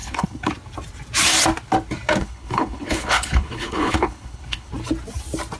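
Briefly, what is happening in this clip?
Cardboard packaging being handled: a rigid box sliding out of its paper sleeve, rubbing and scraping.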